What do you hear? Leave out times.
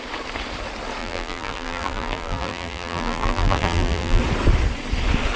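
Wind buffeting the microphone of a handlebar-mounted action camera as a mountain bike rolls along a dirt trail, with the tyres crunching and small clicks of grit.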